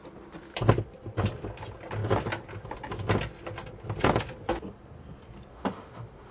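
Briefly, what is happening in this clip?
Scattered knocks, clunks and scrapes of an inverter and its heavy cables being handled and fitted into a plywood cabinet.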